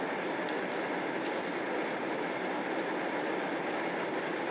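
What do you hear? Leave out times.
Steady roar of engines and rushing air heard inside the passenger cabin of a Boeing 767-300 airliner in flight, with a few faint ticks.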